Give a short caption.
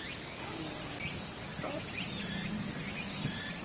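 Steady high-pitched chirring of insects, with a low murmur that swells and fades beneath it.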